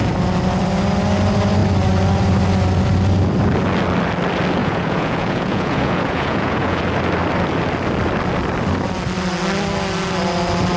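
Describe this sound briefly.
Blade 350 QX3 quadcopter's electric motors and propellers running close to the camera.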